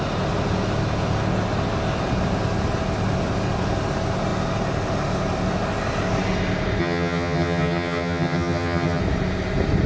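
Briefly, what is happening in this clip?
Diesel engine of an ÖBB class 5047 railcar running steadily with a low, even hum.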